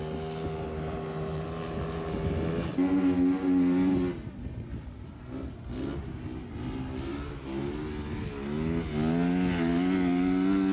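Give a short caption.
Racing motorcycle engines running on a dirt oval.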